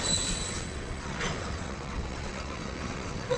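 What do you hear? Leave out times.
Loaded covered hopper cars of a freight grain train rolling past with a steady low rumble. The wheels knock over rail joints now and then and give a few brief squeals.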